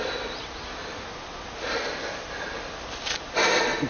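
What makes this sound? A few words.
breathing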